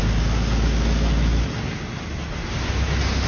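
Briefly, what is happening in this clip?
A diesel railcar running along the track, heard from inside the car.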